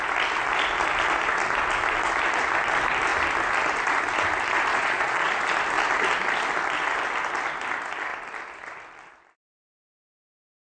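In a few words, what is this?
audience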